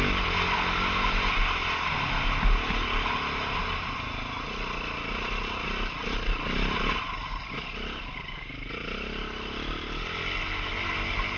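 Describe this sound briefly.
BMW G450X single-cylinder dual-sport motorcycle engine running under way, its pitch rising and falling as the throttle is worked.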